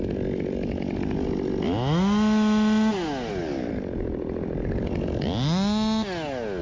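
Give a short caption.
Top-handle chainsaw ticking over between cuts.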